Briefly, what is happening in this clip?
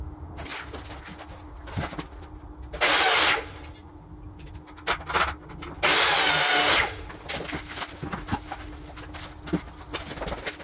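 Hand tools working vinyl flooring planks: scattered knocks and runs of quick hammer taps as planks are fitted.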